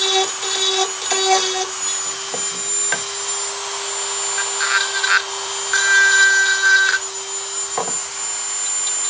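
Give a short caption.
Dremel rotary tool with a grinder tip running at speed, grinding old built-up glue out of a deep crevice in a wooden drawer. A steady high motor whine with scratchy grinding over it that changes as the tip bears on the wood.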